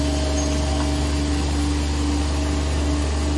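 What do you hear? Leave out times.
Bobcat MT100 mini track loader's diesel engine running steadily with a deep, even hum while the machine is driven.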